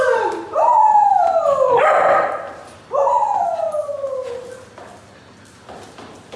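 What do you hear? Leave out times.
Dogs vocalising in excited play.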